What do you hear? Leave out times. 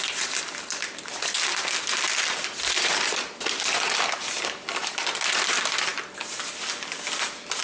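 Plastic bag of shrimp crinkling and rustling as it is handled, in an uneven run of rustles.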